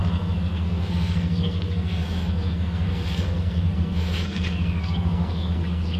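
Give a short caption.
A steady low motor hum, with short high chirps of birds scattered over it.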